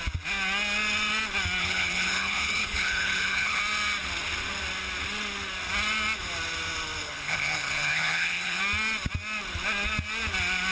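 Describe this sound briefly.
Honda CR80 two-stroke single-cylinder engine on a shifter kart, heard from onboard, revving up and down as the kart runs through the bends.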